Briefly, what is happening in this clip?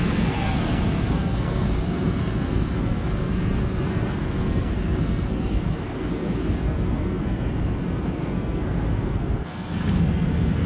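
Steady outdoor city-street noise on a wet night: a low rumble with a hiss over it, likely traffic and wind on the microphone.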